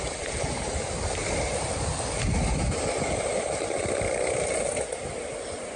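Rolling ride noise and low wind rumble on the microphone while moving along a paved street, with a louder low bump about two and a half seconds in and a few small clicks.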